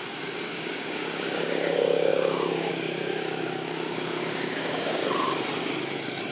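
A motor vehicle's engine running steadily in the background, growing louder to about one and a half seconds in and then easing off as it passes.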